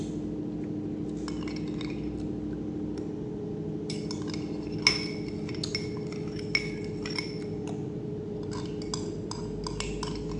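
Metal spoon clinking and scraping against a drinking glass: a run of sharp, ringing clinks in two clusters, the loudest about five seconds in.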